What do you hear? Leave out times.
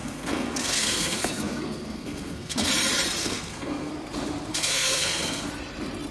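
Automatic vertical packing machine running.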